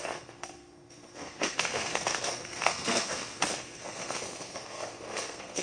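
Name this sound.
newspaper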